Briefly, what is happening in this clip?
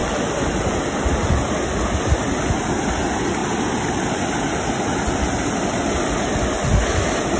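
Park fountain's many water jets spraying and splashing into a wide pool: a loud, steady rush of falling water.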